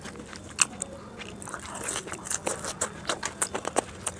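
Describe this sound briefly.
Crisp deep-fried samosa pastry cracking and crunching, close to the microphone, as samosas are broken open and eaten. It comes as many sharp, irregular crackles, sped up to double speed.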